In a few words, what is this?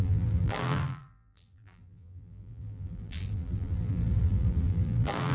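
pistol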